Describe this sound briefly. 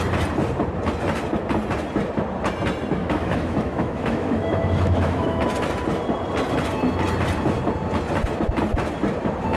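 Motorised toy steam locomotive pulling its wagons around a plastic track, with a steady rhythmic clicking clatter.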